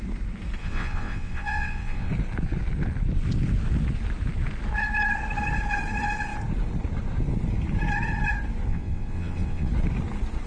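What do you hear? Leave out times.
Mountain bike riding downhill, with a steady rumble of tyres and wind on the microphone.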